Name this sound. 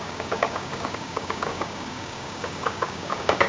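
computer keyboard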